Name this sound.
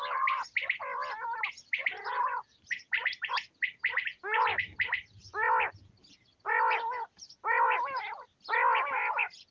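quail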